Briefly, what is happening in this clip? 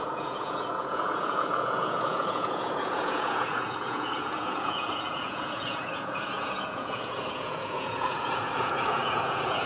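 Model Hornby Class 31 diesel locomotive's DCC sound decoder playing its diesel engine sound through a small onboard speaker, mixed with the running noise of the model on its track, growing louder as the locomotive approaches.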